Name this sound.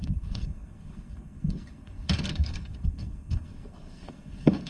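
handling noise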